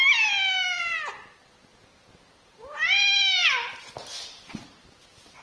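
Domestic cat giving two long, drawn-out meows about three seconds apart, each rising and then falling in pitch, with a few faint knocks after the second.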